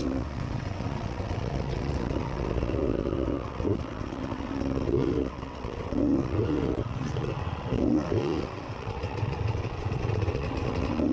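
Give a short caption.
Off-road dirt bike engines revving hard on a muddy climb. The pitch keeps rising and falling as the throttle is worked.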